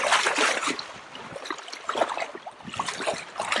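Choppy, wind-driven lake waves lapping and splashing at the shoreline, an irregular run of small splashes, loudest in the first second.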